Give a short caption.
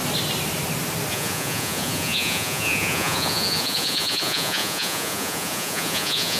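Several songbirds singing and calling.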